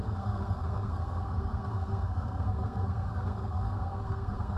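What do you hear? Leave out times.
Steady rushing drone of a fume cupboard's extraction fan running, together with a Bunsen burner flame heating a test tube.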